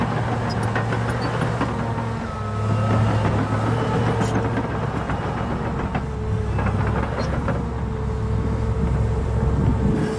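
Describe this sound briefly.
Caterpillar 963C track loader's diesel engine running under load, its pitch and loudness rising and falling as the machine drives on its steel tracks and works the loaded bucket. Light clicks and clanks come from the tracks and linkage.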